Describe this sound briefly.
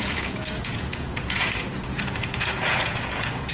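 Dry, thin vermicelli (sevai) strands crackling and crunching in irregular bursts as hands scoop them up and press them onto a batter-coated mashed-potato nest.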